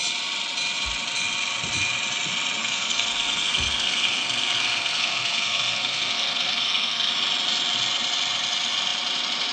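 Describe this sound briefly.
N scale model train running on layout track: a steady mechanical whirring of the locomotive's motor and the wheels on the rails.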